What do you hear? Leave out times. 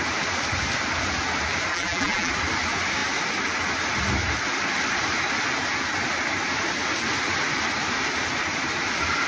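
Torrential rain pouring steadily onto roofs and paving: a dense, even hiss that holds at the same level throughout.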